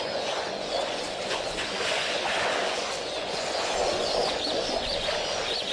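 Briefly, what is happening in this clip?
Many small birds chirping together in a busy, continuous chorus over a steady background hiss.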